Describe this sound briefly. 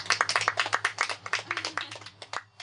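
A small group of people clapping by hand.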